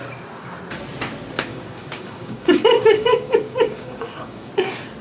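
A person laughing: a burst of about six short, evenly spaced laughs about three seconds in, after a few soft clicks.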